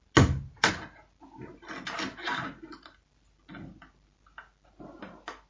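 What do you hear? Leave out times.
Plastic Lego bricks clicking and knocking as small pieces are handled and pressed together on a wooden table: irregular sharp clicks, with softer rustling of parts between them.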